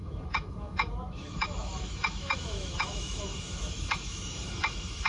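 Key-press clicks from the on-screen keyboard of a TOPDON Phoenix Plus diagnostic tablet as a street name is typed: about ten short, identical clicks at an uneven typing pace.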